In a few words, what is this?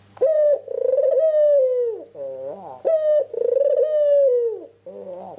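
dove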